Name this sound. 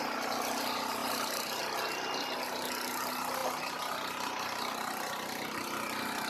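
engine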